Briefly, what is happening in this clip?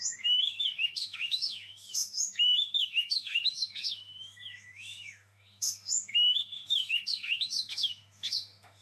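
Oriental magpie-robin (kacer) singing.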